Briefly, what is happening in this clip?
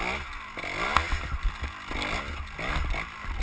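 Trials motorcycle engine running and revving unevenly as the bike is ridden over rough, rocky ground, heard close up from a helmet-mounted camera.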